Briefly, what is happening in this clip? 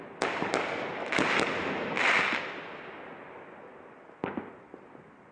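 A 500-gram double-break fireworks cake firing its last shots.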